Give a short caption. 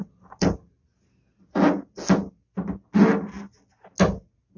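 Fingernails scraping and picking an old black plastic stripe decal off a car's painted hood: an irregular run of short scratches.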